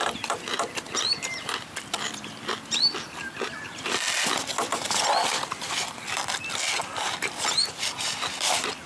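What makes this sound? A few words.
chewing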